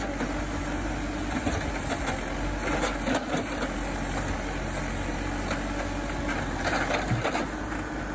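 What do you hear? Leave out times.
Hidromek 102S backhoe loader's diesel engine running steadily under hydraulic load as the backhoe arm digs, with irregular scrapes and knocks from the bucket working in mud and earth.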